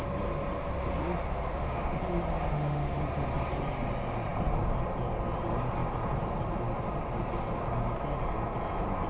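Steady engine and tyre rumble of a car driving at speed, heard from inside the cabin.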